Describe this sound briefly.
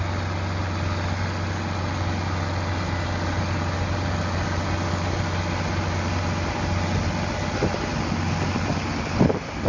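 John Deere 4020 tractor's six-cylinder engine running steadily under load while pulling a five-bottom moldboard plow through wheat stubble.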